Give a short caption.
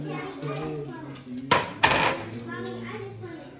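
Glass plates clinking on a kitchen counter.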